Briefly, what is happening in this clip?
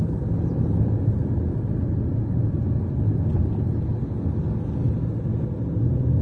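A moving car's engine and road noise: a steady low drone that swells and eases a little as it drives.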